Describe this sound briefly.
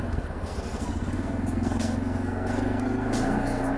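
CFMOTO four-wheeler's engine running under way.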